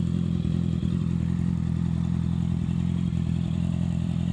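2014 Honda CBR650F's inline-four engine idling steadily through a CS Escapamentos aftermarket full exhaust system, headers included. The note stays even with no revving, and the recording loses much of its bass.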